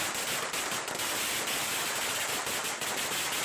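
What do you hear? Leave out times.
Firecrackers bursting on the ground in a rapid, almost unbroken run of loud bangs.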